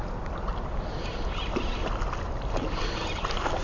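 A hooked smallmouth bass splashing at the water's surface as it is reeled in, with light scattered splashes over a steady low rumble.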